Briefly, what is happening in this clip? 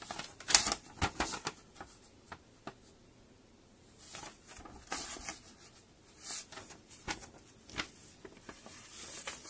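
A folded paper instruction leaflet being unfolded and handled by gloved hands.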